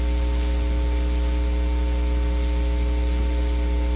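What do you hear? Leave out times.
Steady low electrical mains hum with a faint hiss and a few thin steady tones above it.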